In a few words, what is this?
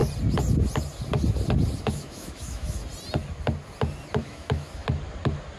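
tapping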